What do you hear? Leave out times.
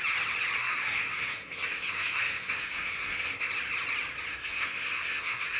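A large flock of birds calling all at once overhead.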